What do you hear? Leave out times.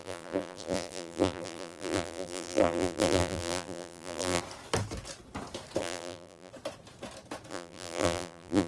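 Cardboard box being opened and unpacked by hand: tape and packaging torn and crinkled in irregular bursts.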